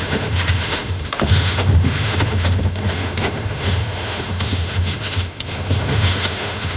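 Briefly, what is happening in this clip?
A sheet of paper being folded by hand, the creases pressed and rubbed flat with the fingertips: quiet crinkling and rubbing with scattered sharp crackles.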